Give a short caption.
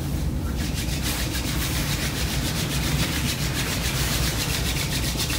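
Hands rubbing briskly together to spread an essential-oil hand tonic.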